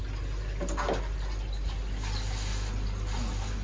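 Hand-held bidet sprayer shooting a strong jet of water into a stainless-steel toilet bowl, the hiss of the spray starting about two seconds in. A short clunk about a second in, over a steady low hum.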